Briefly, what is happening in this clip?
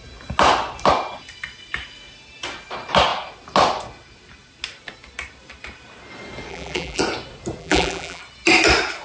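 Spoon clinking and tapping against a glass mixing bowl and a foil baking pan while a soft cheese mixture is scooped and spread: about ten light, irregular taps, some ringing briefly.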